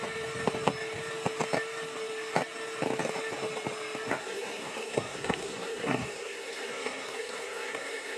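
Hand-held electric mixer running at a steady speed, its beaters whipping thick boiled icing (egg-white meringue) and knocking irregularly against the sides of a stainless steel bowl.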